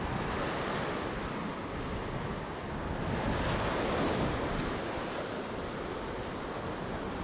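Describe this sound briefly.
Ocean surf breaking and washing up a sand beach.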